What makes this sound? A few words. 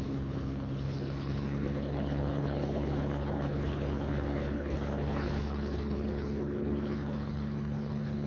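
paramotor engine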